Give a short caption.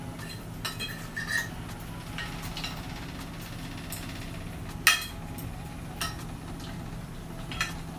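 Spoons and forks clinking and scraping on ceramic plates as two people eat.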